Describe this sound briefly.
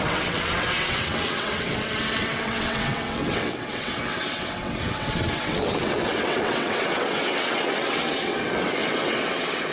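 Jakadofsky Pro 7000 model turbine of an RC scale SA-315B Lama helicopter in flight: a steady high turbine whine over the rush of the rotor, swelling and easing as the model flies past.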